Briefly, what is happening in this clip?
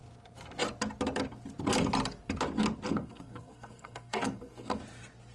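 Pliers crimping the metal tabs of a low-voltage mounting bracket (MP1) to clamp it tight in the wall.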